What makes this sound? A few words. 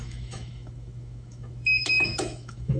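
heat press timer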